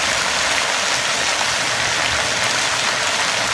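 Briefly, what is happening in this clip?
Frozen mixed vegetables sizzling in a hot wok on high heat, a steady hiss of ice and moisture hitting the hot pan because they went in without thawing.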